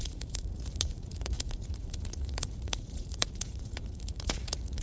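Wood campfire crackling: irregular sharp snaps and pops over a low steady rumble.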